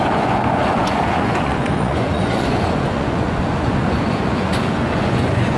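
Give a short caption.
Milan 7500/7600-series low-floor tram running along street track.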